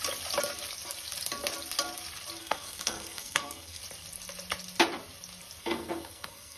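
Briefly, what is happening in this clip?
Onion, green capsicum, garlic and dry red chillies sizzling in hot oil in a saucepan, with a steady hiss, while a wooden spatula stirs them, scraping and tapping against the pan in many short clicks and a few louder knocks.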